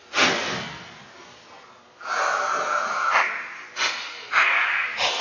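A person's heavy, breathy exhales: a sharp one about half a second in that fades away, a longer one past the middle, then short puffs about twice a second.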